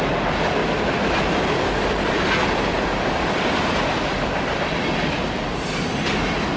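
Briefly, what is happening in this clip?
Norfolk Southern mixed freight train's cars rolling across a steel truss bridge, wheels clattering over the rails.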